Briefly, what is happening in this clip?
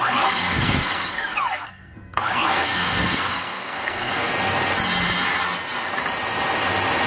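DeWalt FlexVolt 60V DCS577 worm-drive-style cordless circular saw cutting through a wooden post.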